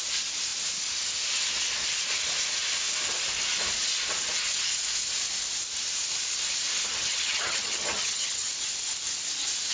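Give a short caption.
Compressed air from a workshop airline blow gun blasting grit out of an e-mountain bike's rear cassette: a loud, steady hiss, so the chain can sit properly on the teeth.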